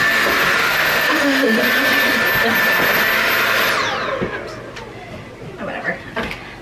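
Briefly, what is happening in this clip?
Cordless stick vacuum running steadily with a high whine.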